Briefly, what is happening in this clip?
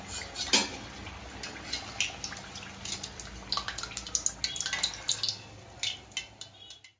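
Steel wire strainer and slotted spoon clinking and scraping against a steel kadhai as fried samosas are lifted out of hot oil.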